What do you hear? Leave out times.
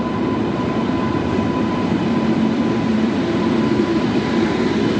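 Passenger train coaches of the Himsagar Express rolling past along a station platform.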